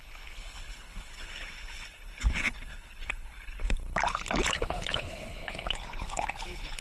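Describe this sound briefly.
Dogs swimming and wading through shallow sea water.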